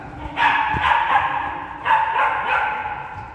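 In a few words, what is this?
dog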